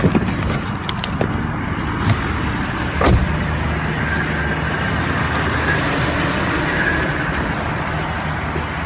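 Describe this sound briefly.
Car engine idling with a steady low hum, heard from inside the cabin. Scattered sharp clicks and knocks sound over it.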